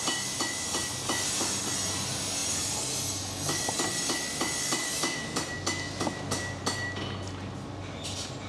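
Rhythmic hammering on metal in a forge, about three to four strikes a second, in two runs with a short break between them, over a steady machine hum.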